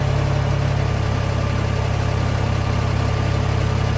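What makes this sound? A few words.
tractor engine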